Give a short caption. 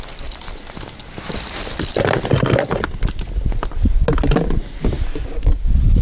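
Close rustling, clicks and knocks as an angler handles rod, tackle and bait in an inflatable boat.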